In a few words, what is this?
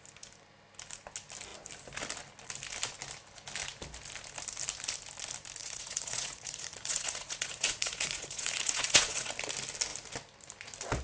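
plastic wrap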